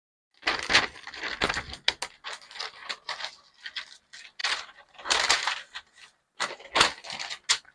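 Paper rustling and crinkling in irregular bursts as pattern paper is handled and spread out, starting about half a second in.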